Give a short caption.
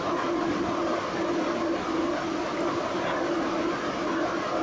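A steady low mechanical hum with an even faint hiss, as of an electric fan running in the room.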